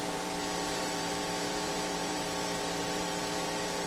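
Steady electrical hum of several tones over faint hiss, with a faint click at the very start.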